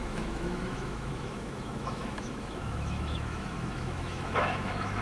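Low, steady rumble of a motor vehicle's engine running nearby, growing louder a little after halfway, with a brief noise about four and a half seconds in.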